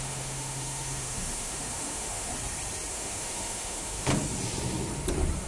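CNC vertical machining centre starting its program, with a steady mechanical hum and hiss. About three and a half seconds in there is a sharp clack, then louder splashing and hiss as flood coolant begins spraying onto the tool and the workpiece in the vise.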